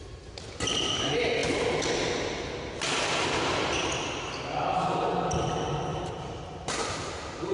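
Badminton rackets striking a shuttlecock in a doubles rally: several sharp cracks that echo in a large hall, the loudest about two and a half seconds in. Players' voices call out between the hits.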